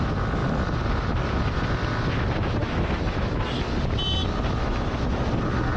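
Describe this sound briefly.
Motorcycle riding at speed, with a steady rush of wind and engine noise on the microphone.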